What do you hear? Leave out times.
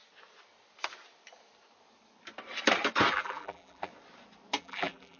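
Solid wood worktop boards being handled.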